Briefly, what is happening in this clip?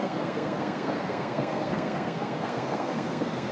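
Boiling geothermal hot spring vent giving off steam: a steady rushing noise of boiling water and venting steam.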